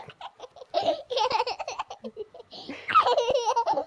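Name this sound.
child laughter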